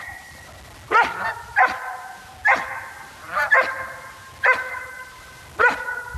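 Geese honking, faint and repeated, a call about every second.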